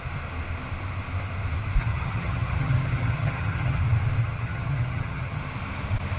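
Motorboat engine running steadily at speed while towing, a low drone under the rushing noise of wind and the churning wake.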